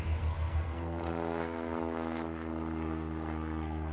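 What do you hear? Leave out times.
SIAT 223 Flamingo's four-cylinder Lycoming piston engine and propeller at take-off power, the note falling in pitch as it passes and climbs away and fading.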